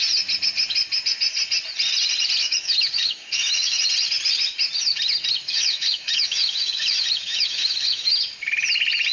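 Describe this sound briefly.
Dense, unbroken chirping and twittering of many small birds.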